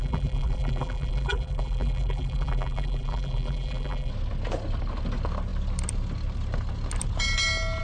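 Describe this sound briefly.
Car engines running low and steady as two cars pull away over a rocky dirt track.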